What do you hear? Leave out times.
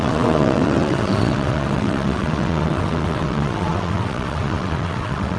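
Steady road traffic noise: a continuous rumble of vehicle engines and tyres.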